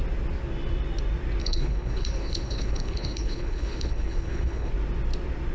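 Light, irregular clicks and taps as fingers handle and turn over a small die-cast toy car, over a steady low hum.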